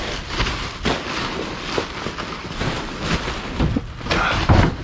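Black plastic garbage bag crinkling and rustling as it is handled and tipped out, with a louder sharp crackle near the end.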